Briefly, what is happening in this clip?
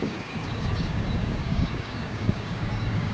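Boeing 767 jet engines running at low power as the airliner taxis after landing, a steady distant rumble.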